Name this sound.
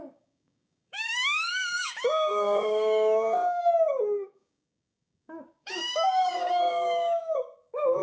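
dog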